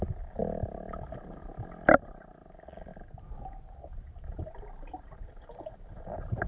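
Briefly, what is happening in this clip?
Underwater sound picked up by a camera in its waterproof housing while the diver swims.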